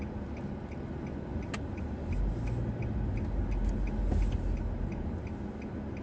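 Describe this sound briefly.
Car interior while driving, with the steady low rumble of engine and road noise.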